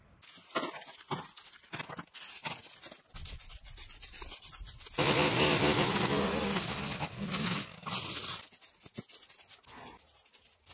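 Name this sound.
rake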